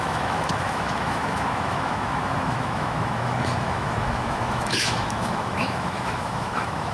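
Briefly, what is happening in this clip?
Footsteps of a person and dogs moving briskly over a grass lawn, heard as soft scattered clicks and scuffs over a steady outdoor background.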